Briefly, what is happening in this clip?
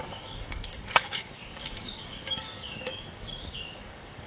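Songbirds chirping in the background while camp cooking gear is handled on a wooden table: scattered sharp clinks and knocks as a frying pan and food containers are picked up and set down.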